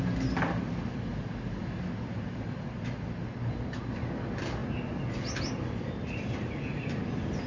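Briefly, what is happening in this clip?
Caged pet birds chirping now and then over a steady low rumble of traffic, with a few sharp clicks and knocks from the cages being handled.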